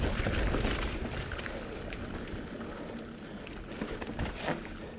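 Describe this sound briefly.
GT Aggressor Pro mountain bike rolling fast over a dirt trail.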